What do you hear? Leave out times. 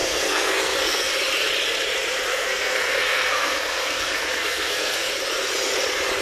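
HO-scale CC201 model diesel locomotive running at full speed around the track: a steady whir of its motor and gears, with the wheels rolling on the rails.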